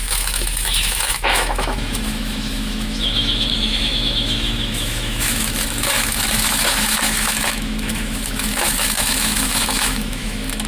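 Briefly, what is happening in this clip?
Hands crushing and crumbling lumps of dry sand-cement mix, the grit crunching and sifting through the fingers into a plastic tub. It comes in irregular bursts.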